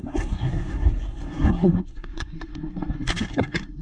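Close handling noise: fish and longline being shifted about in a plastic fish crate, with irregular rustling, scraping and knocks. A single hard knock about four seconds in is the loudest sound.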